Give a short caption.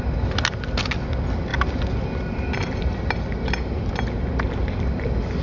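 Cats eating wet cat food from metal dishes: a scatter of small, irregular wet clicks and smacks from chewing and licking, over a steady low rumble.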